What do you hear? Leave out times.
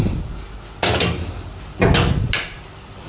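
Wooden spatula scraping dry-roasted whole spices out of a non-stick pan into a steel grinder jar, in a handful of uneven scrapes and sharp knocks of wood and pan against the jar.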